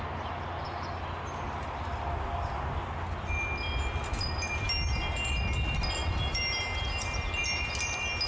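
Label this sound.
wind chime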